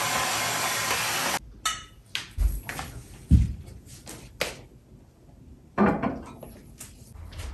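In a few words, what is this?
vacuum cleaner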